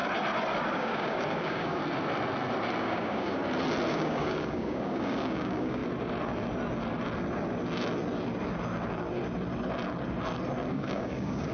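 F-22 Raptor's twin Pratt & Whitney F119 turbofan engines, a steady jet engine noise as the fighter climbs steeply away, swelling slightly about three and a half seconds in.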